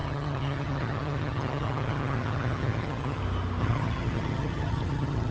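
Diesel locomotive's engine running under power as it approaches, a low steady drone that grows a little louder as it nears.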